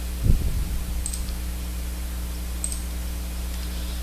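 Two computer mouse clicks about a second and a half apart over a faint steady electrical hum, with a soft low thump about half a second in.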